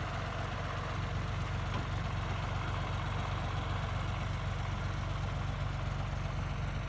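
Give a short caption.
John Deere 2240 tractor's engine idling steadily.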